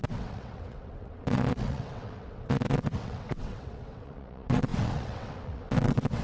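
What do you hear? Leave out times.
Daytime fireworks bombs (aerial salutes) going off.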